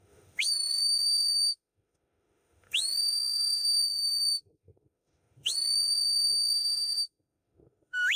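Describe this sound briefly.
Shepherd's whistle commands to a working border collie herding sheep: about ten high, piercing blasts.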